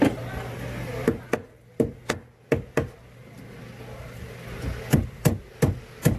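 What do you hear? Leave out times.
Knife chopping through sea bass on a wooden cutting board.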